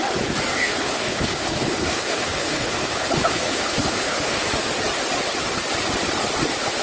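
Waterfall pouring onto rock close by: a steady, unbroken rush of falling and splashing water.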